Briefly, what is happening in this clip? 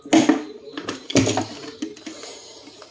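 Handling noise: a series of knocks and metallic clatters as wires and clip leads are moved over an amplifier's casing on a wooden workbench.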